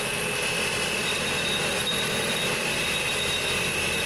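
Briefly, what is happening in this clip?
Plasser & Theurer DGS 62 N dynamic track stabiliser running as it creeps along the track: a loud, steady machine drone with a constant high-pitched whine over a low hum.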